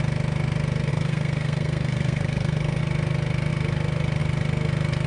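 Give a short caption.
A small engine running steadily at an even idle speed, with no change in pitch or loudness.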